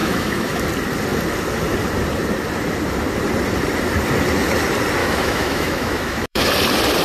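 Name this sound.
ocean waves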